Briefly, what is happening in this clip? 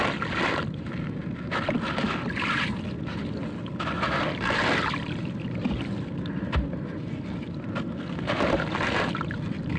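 Wet, crumbly concrete being squeezed and broken apart by hand into a tub of water. Gritty crunching and crumbling come in irregular bursts, mixed with splashing and trickling as water and grit fall back into the tub.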